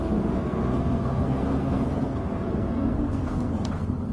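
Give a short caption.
Dennis Dart SLF bus heard from on board while under way, its diesel engine worked hard, with a hoover-like whine above the engine drone. The engine's pitch falls and rises several times as the bus slows and pulls away again, over road and body noise.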